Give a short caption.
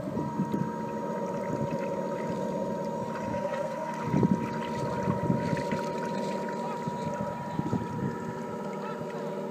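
Radio-controlled model tug boat's motor running steadily as the boat cruises.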